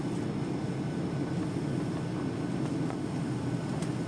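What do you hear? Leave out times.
Boeing 737 cabin noise on the landing approach: the steady noise of the jet engines and the airflow past the fuselage, heard from a seat by the wing.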